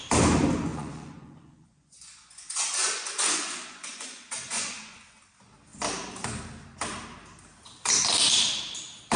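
A cardboard parcel box being handled and pressed by hand: a series of about five sharp knocks and scrapes on the cardboard, each ringing out briefly, the loudest just after the start and near the end.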